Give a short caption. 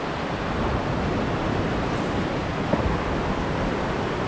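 Surf washing in on a flat sandy beach, a steady rushing noise, with wind on the microphone.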